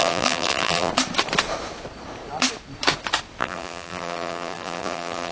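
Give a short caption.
Airsoft gunfire: a quick, uneven string of about ten sharp cracks of single shots.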